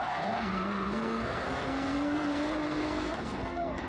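Drift car sliding sideways with its tyres spinning and hissing. The engine revs up twice in the first second, then holds high revs.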